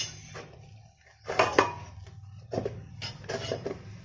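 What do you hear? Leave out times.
Stainless steel plates clinking and clattering against each other as they are moved and rubbed with oil by hand: a few sharp metallic clanks, with softer scrapes and taps between them.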